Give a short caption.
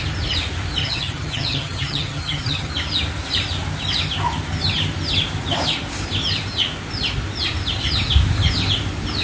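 A bird's high, thin cheeping.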